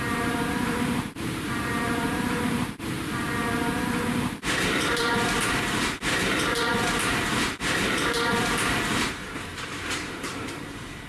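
A faint voice-like moan, boosted in volume so it sits in heavy hiss, is played three times in a row. A second, louder voice-like snippet is then played three times. The uploader presents both as ghostly voices saying "I'm sad and lonely" and "the light helps". Quieter noise follows near the end.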